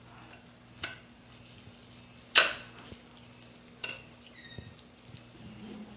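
Metal spoons clinking against a glass mixing bowl of cookie dough while dough is scooped: three sharp clinks about a second and a half apart, the middle one loudest, the last leaving a short ringing.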